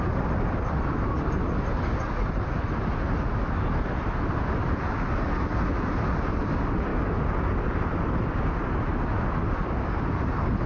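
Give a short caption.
Steady road noise from a car driving through city traffic: an even, low rumble with hiss above it.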